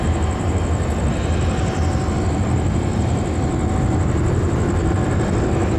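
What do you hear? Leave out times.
Jet aircraft engines running at taxi idle.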